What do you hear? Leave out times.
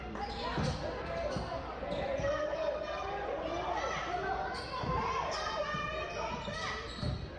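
Basketball bouncing on a hardwood gym floor, with repeated short knocks throughout, under players' and spectators' voices echoing in a large gym.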